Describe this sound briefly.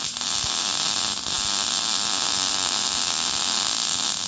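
Wire-feed welder arc welding a steel support bracket onto a steel lawn-mower deck.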